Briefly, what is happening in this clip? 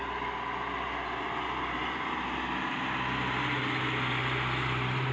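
A small cargo truck's engine running as it drives past on the road below.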